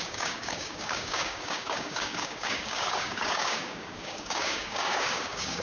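Hands handling white tubes on a workbench: a string of sharp clicks and taps, with two longer bouts of rustling and crinkling about two and a half and four and a half seconds in, the second the loudest.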